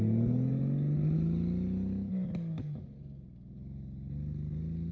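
Jeep Cherokee engine, running on gasoline mixed with vodka, revving up as the Jeep pulls away, its pitch climbing steadily. About two and a half seconds in there is a brief rattle and the pitch drops and fades, then it climbs again as the Jeep accelerates off.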